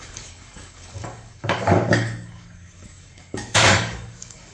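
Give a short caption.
Sewing machine stitching a dart in a blouse, running in a series of short bursts that stop and start.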